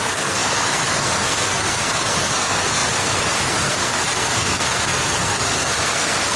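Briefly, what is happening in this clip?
Heavy rain pouring down steadily.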